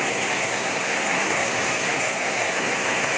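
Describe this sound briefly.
Torrential rain pouring down onto a flooded street and tiled roofs.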